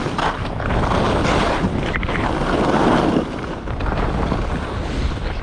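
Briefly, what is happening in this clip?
Wind rushing over an action camera's microphone while skiing downhill, with the skis scraping the snow.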